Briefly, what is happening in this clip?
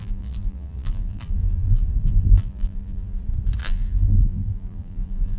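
Low rumbling wind noise on the microphone.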